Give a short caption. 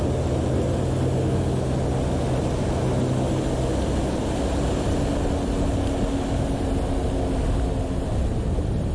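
Wind buffeting the microphone, a steady low rumble.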